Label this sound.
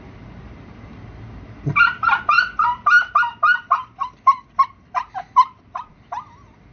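dog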